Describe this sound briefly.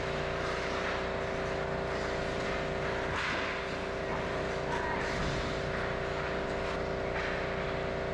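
Indoor ice rink during a hockey game: a steady mechanical hum of several fixed pitches underlies scattered scrapes of skates and clacks of sticks on the ice.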